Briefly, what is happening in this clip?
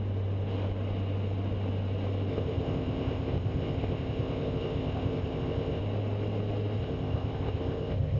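Mazda MX-5 2.0's four-cylinder exhaust, recorded at the tailpipe while driving: a steady low drone at cruise.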